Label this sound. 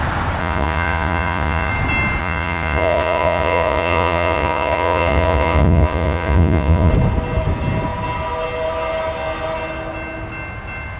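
train horn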